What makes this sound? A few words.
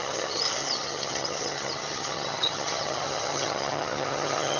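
passenger train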